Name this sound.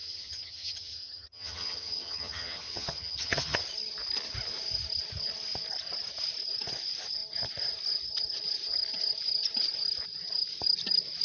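cricket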